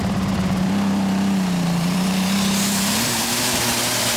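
Competition pulling tractor's engine running at the start line, then about three seconds in it is opened up as the tractor pulls away with the sled: the engine note steps up and a rising high whine and rushing noise come in.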